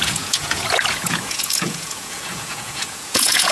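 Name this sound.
fish splash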